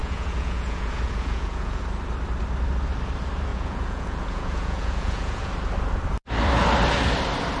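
Steady road noise from a moving vehicle, a low rumble under an even hiss. About six seconds in it cuts out abruptly and switches to a louder, brighter stretch of road and traffic noise with a faint steady hum.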